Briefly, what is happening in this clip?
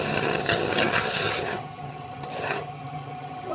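Wine being sucked noisily through a drinking straw.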